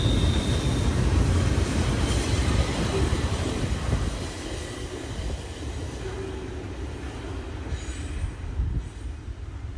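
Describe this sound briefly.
Double-stack intermodal freight cars rolling around a sharp curve: a heavy steady rumble with high-pitched wheel squeal, several long squealing tones coming and going, from wheel flanges grinding against the rail on the tight curve.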